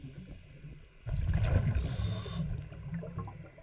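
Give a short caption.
Underwater breathing of a scuba diver through a regulator.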